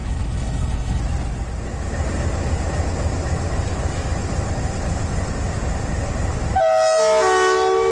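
Pakistan Railways RGE-20 diesel locomotive idling with a steady low chugging. Near the end its horn blows loudly for a little under two seconds, starting on a higher note and then holding a lower one.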